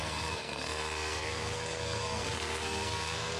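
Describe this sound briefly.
Stihl KM94 two-stroke line trimmer running, its engine revving up and down as it cuts grass.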